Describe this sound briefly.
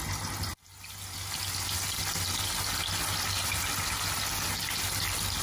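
Marinated chicken pieces sizzling in hot oil in a stainless steel pan, a dense hiss with sharp crackles and pops.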